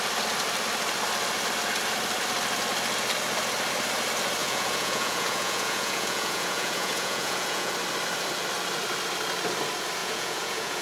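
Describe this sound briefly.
Iseki semi-crawler tractor's diesel engine running steadily under load while its 3 m Kobashi drive harrow churns the water and mud of a flooded rice paddy during puddling.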